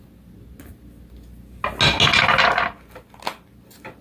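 A deck of tarot cards being riffled: a dense run of rapid clicks that starts suddenly about two seconds in and lasts about a second, with a few light taps of handling around it.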